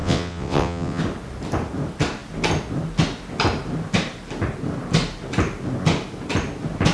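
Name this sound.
shoe tapping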